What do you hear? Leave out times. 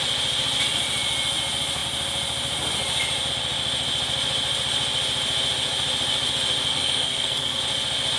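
Large sawmill band saw running and cutting rain tree planks, a steady loud machine drone with a constant high whine.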